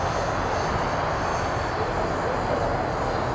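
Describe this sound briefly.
450-size electric RC helicopter in flight: a high whine from its motor and rotor head that repeatedly rises and falls in pitch as it maneuvers, over steady background noise.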